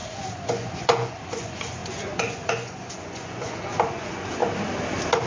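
A steel knife knocking and scraping on a wooden chopping block while grey mullet are cleaned: a series of irregular sharp knocks, each with a short ring.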